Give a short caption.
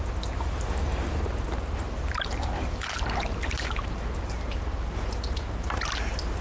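Old English Sheepdog puppy dabbling at pond water with its muzzle and paws, making a few short, irregular splashes and drips.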